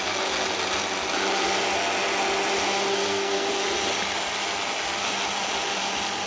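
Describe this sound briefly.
Countertop blender running, blending ice cubes, strawberries and milk into a smoothie.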